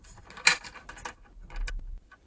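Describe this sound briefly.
Light, irregular metallic clicks and taps of small bolts and fittings being handled on an aluminium CNC carriage plate.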